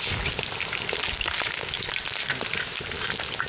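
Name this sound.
frying meat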